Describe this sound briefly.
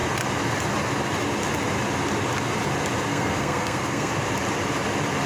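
Steady, loud drone of a ship's machinery mixed with wind noise on an open deck. A few faint knocks sound through it.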